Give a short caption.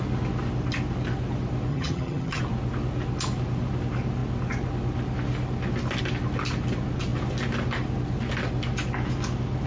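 Chopsticks clicking and tapping against bowls and dishes at a meal.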